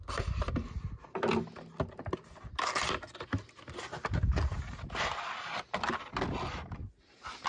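Unboxing by hand: a folding-knife blade slitting the box's seal, then the cardboard box pulled open and a clear plastic blister tray handled inside it. It sounds as a busy run of sharp clicks, scrapes and rustles, loudest about three seconds in.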